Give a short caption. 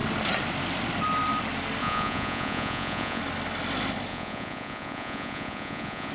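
Case 580L backhoe's four-cylinder Case 4-390 diesel running, with its reverse alarm beeping.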